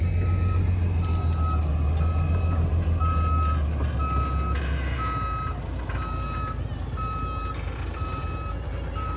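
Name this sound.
reversing alarm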